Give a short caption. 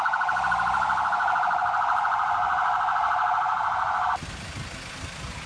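A loud siren warbling very rapidly.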